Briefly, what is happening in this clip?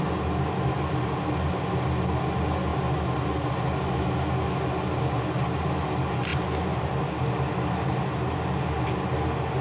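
Steady mechanical hum, as from a running room appliance.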